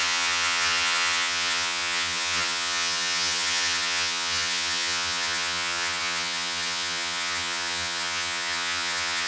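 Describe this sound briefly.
Squid stir-frying in a hot frying pan, a steady sizzle stirred with a wooden spoon.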